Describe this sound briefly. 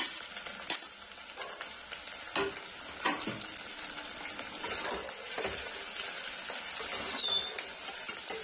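Sliced onions sizzling in hot oil in a steel pressure cooker, stirred with a metal slotted spoon that clicks and scrapes against the pot now and then.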